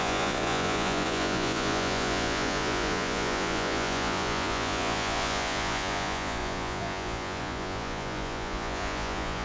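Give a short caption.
Steady rushing and sloshing of floodwater as cars and a lorry wade slowly along a flooded road.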